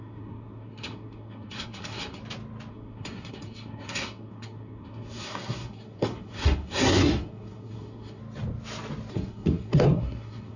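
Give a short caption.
Scattered knocks, clunks and short scrapes of wood being handled, over a faint steady hum.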